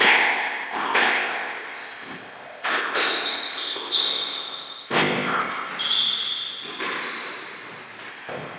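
Squash rally: about a dozen sharp cracks of the ball off rackets and court walls at an uneven pace, each echoing in the enclosed court, with short high squeaks in the middle stretch.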